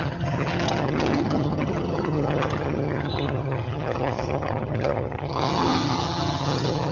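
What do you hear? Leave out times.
Bajaj Pulsar single-cylinder motorcycle engine running under way, with wind rush.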